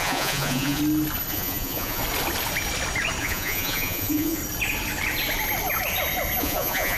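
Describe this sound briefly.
Sumatran rhino sloshing and splashing in a muddy wallow, with a few sudden splashes.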